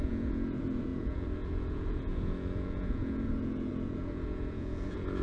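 Supermoto motorcycle engine running at a steady cruise on a paved road, heard from the rider's own bike; the engine note rises near the end as the throttle opens.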